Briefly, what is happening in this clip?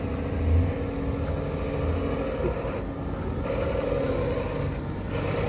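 Heavy diesel engine running.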